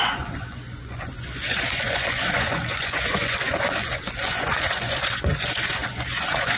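Wire whisk stirring water into flour and hot sauce in a mixing bowl for batter: a faint, soft patter and scraping, with one thump about five seconds in.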